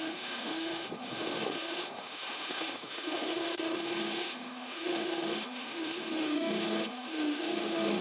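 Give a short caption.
Lathe tool cutting a spinning wooden blank on a Burt wood lathe: a continuous scraping, rasping hiss of wood being turned, over the lathe's steady hum.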